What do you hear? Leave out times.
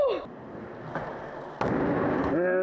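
A drawn-out yell rising and falling in pitch.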